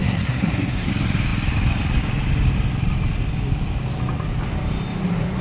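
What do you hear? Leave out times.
Motorcycle engine running steadily, heard from the sidecar of a moving motorized tricycle.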